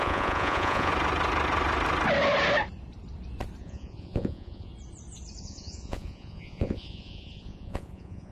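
A tractor engine running steadily and loudly, swelling briefly before it cuts off about two and a half seconds in. After that, a series of light knocks as small toy melons are set down one by one on the table, with faint bird chirps.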